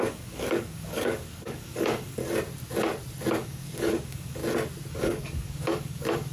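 Kitchen knife slicing a red onion thinly on a cutting board: regular chops about two a second. A steady low hum runs underneath.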